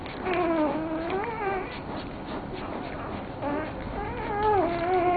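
A newborn Dalmatian puppy whining in two long, wavering calls, the first about half a second in and the second starting about three and a half seconds in.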